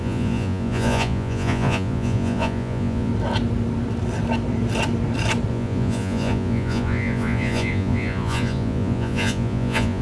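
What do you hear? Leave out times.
Metal palette knife spreading and scraping modeling paste across a plastic stencil: faint, irregular scrapes and light taps, over a steady low hum.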